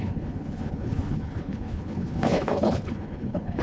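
Metal fish trays clattering and scraping as they are handled in a fishing boat's hold, loudest about two and a half seconds in and again briefly near the end, over the steady drone of the boat's engine.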